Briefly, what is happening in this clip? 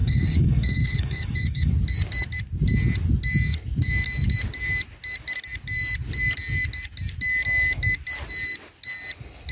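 A handheld metal-detecting pinpointer beeping in quick runs of short, fixed-pitch beeps as it is pushed through loose dug soil to locate a target. Under the beeps, loose earth rustles and scrapes against the probe and the hand.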